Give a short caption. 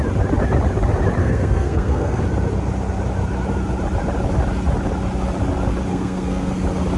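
Aluminum bass boat's outboard motor running under way, with a steady rush of wind and water.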